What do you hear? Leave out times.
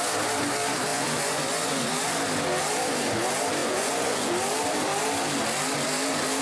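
Mega mud truck's rear-mounted big-block engine running hard, its pitch wavering up and down as the throttle is worked.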